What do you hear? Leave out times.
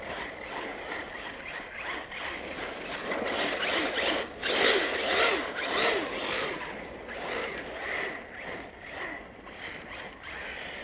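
Arrma Talion electric RC truggy driving hard on dry, stony dirt: motor whine mixed with tyres scrabbling and spitting grit. It swells louder several times as the truck accelerates and turns.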